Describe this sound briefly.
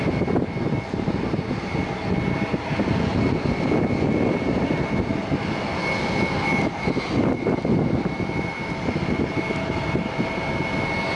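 Jet aircraft engines running at an airport: a steady high turbine whine over a rumble that rises and falls.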